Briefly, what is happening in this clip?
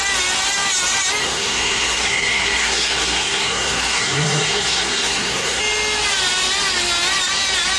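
Electric podiatry nail drill spinning a conical burr against thick fungal toenails to grind them down.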